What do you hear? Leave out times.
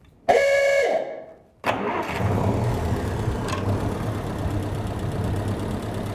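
The gasoline engine that drives the shop's overhead belt line starting up.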